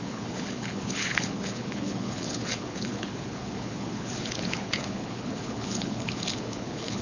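Metal spatula cutting through a crumbly baked pie crust in an aluminium foil pie pan: scattered crunches and scrapes, a few at a time, over a low steady hum.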